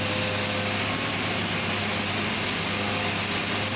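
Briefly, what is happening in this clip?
Heavy truck's diesel engine running steadily: a continuous low drone with a steady hum.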